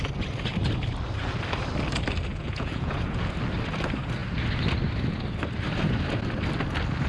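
Strong wind buffeting the microphone in a steady low rumble, over the hiss and irregular slaps of rough sea against a small open sailboat.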